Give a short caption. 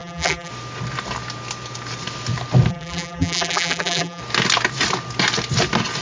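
Pink slime with lotion worked in, being stretched, folded and squeezed by hand: irregular sharp clicks and pops of trapped air.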